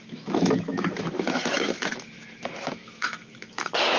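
Scattered light clicks and taps of small plastic toys being handled on a plastic tabletop.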